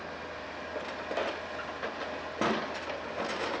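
Komatsu mini excavator running while it loads demolition rubble into a steel dump-truck bed, with stone and concrete rubble clattering and scraping; a louder clatter comes about two and a half seconds in.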